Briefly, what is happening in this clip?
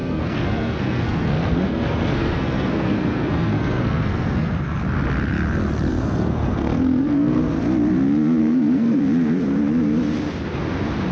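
Motocross bike engine revving up and dropping back over and over as the rider accelerates, shifts and brakes through the corners, heard on board from the rider's helmet with wind rush.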